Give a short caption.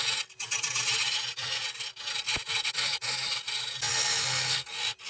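Gouge cutting a spinning wood-and-resin bowl blank on a wood lathe.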